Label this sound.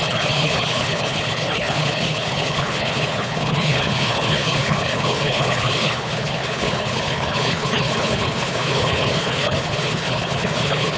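turboprop engine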